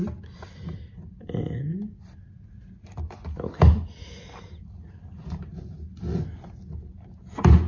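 Small hardcover books being slid out of a cardboard slipcase and set down, with rustling and scraping and two sharp knocks: one about four seconds in and a louder one near the end.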